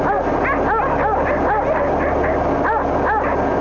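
Several dogs barking and yelping, many short rising-and-falling yelps a second overlapping each other, over a steady low hum.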